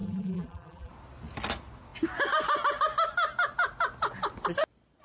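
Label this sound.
cat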